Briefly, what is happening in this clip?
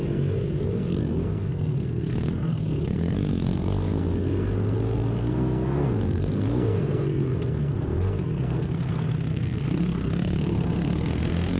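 Small pit bike engine heard from on board while racing, revving up and falling back again and again as the rider throttles through the dirt track's turns and straights, with another pit bike close ahead.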